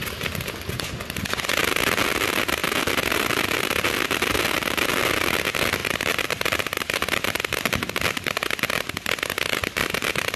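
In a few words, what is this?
firework fountain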